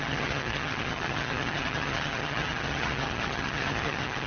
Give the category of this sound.
Sound effects > Natural elements and explosions